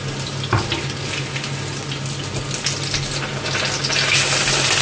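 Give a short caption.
Meatballs frying in a pan of fat.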